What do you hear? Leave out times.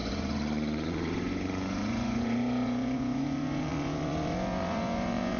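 Ford Escort Mk2 RS2000's tuned four-cylinder engine with twin side-draught carburettors, driving on the road.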